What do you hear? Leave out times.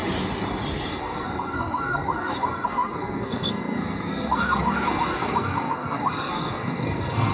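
A siren sounding in runs of fast, repeated rising-and-falling whoops that stop and start several times, over a steady low road-traffic rumble.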